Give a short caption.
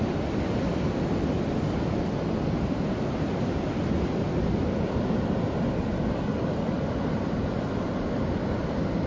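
Low surf breaking offshore and washing thinly up a sandy beach: a steady, even rush of water.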